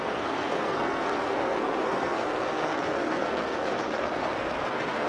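C&O 614T, a 4-8-4 steam locomotive, and its train passing close at speed: a loud, steady roar of rushing noise with no letup.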